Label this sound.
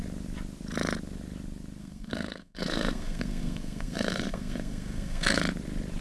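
cat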